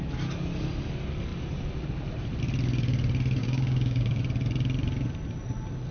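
Motorcycle engine running as it passes close by in street traffic, louder in the middle, over a steady rumble of city traffic.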